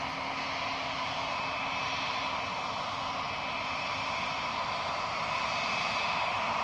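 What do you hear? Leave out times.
Airbus A220-100's Pratt & Whitney PW1500G geared turbofans running at taxi power as the jet rolls past: a steady engine whine, with a few high held tones over a lower hum.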